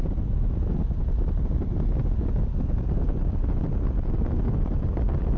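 Loud, steady wind rumble buffeting the phone's microphone while filming from a moving vehicle, with the vehicle's road noise underneath.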